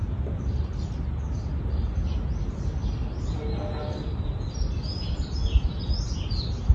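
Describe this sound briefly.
Small songbirds chirping and twittering on and off, over a steady low outdoor rumble.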